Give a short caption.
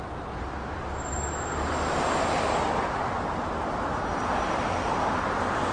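City street traffic: cars passing one after another in slow swells over a steady low rumble.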